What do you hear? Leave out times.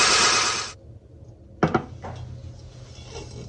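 Kitchen baking handling: a bowl and utensils clinking and scraping.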